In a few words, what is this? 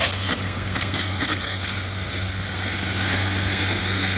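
air compressor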